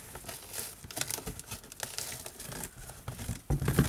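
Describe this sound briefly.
Scissors cutting and scraping along packing tape on a cardboard box, with cardboard flaps and packing being handled and crinkling.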